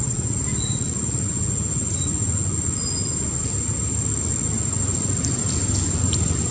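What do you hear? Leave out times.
Steady low background rumble.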